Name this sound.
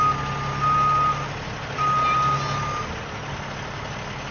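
tow truck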